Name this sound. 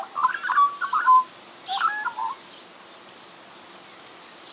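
magpie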